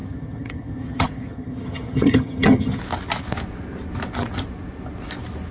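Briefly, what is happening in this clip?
Cables being plugged into an Android TV box and its power adapter: a handful of light clicks and knocks from plastic connectors and handling.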